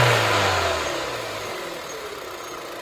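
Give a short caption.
2013 Kia Cerato's 1.6-litre DOHC 16-valve four-cylinder engine idling and being revved several times.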